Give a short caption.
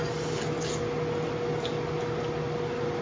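Forks clicking against crab-leg shells and porcelain bowls as crab meat is picked out, a few sparse light clinks over a steady background hum.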